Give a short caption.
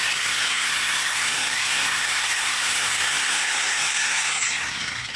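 Modern-brand electric jigsaw running and sawing through a thick wooden plank: a steady high motor whine over the rasp of the blade.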